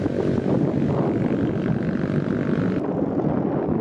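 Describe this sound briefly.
Moving car heard from inside with the window open.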